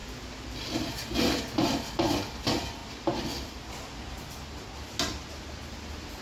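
A ceramic plate scooping cooked rice and knocking against metal cooking pots: a quick run of about five knocks and scrapes over two seconds, then one sharp clink a couple of seconds later.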